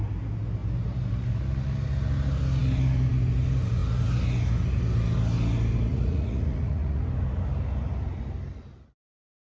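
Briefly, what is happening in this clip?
Cars of a slow motor procession passing close by, engine and tyre noise over the street's hum.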